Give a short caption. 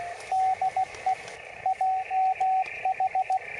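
Morse code (CW) from a QRP shortwave transceiver: a single steady beep keyed on and off in dots and dashes over band hiss.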